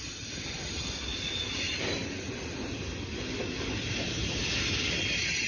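Double-stack container well cars of a CSX intermodal freight train rolling past close by, their steel wheels rumbling steadily on the rails. There is a single sharp clank about one and a half seconds in, and a high hiss from the wheels swells near the end.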